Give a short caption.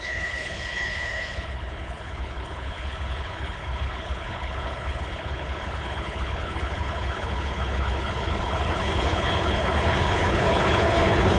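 2TE116 twin-section diesel freight locomotive approaching with a long train of loaded hopper wagons.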